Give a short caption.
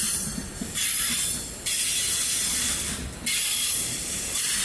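Long freight train of container and tank-container wagons rolling slowly past with a steady low rumble.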